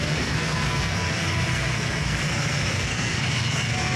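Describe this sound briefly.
Steady rain and traffic on a wet road: cars passing with their tyres hissing over the wet asphalt, over a continuous low engine hum.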